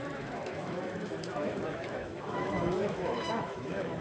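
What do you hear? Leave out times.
People's voices talking in a street, overlapping indistinct conversation.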